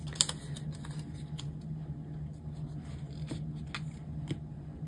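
Light paper-handling sounds from sticker sheets and a paper planner: scattered small clicks and ticks, the sharpest about half a second in and a few more between three and a half and four and a half seconds, over a low steady hum.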